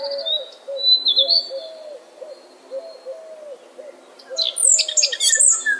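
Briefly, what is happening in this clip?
Morning birdsong: birds singing and calling with high chirps, trills and whistles.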